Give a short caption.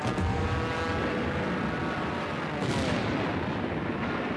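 Anti-aircraft gunfire with a few sharp shots, and an aircraft engine droning past with its pitch arching up and down.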